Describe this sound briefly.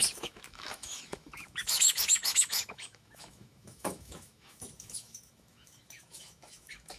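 Small dog playing fetch with a toy on carpet: scattered light clicks and scuffles.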